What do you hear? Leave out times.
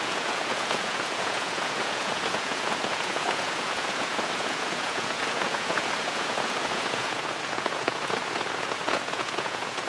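Steady rain falling on a camp tarp, with many single drops striking close by.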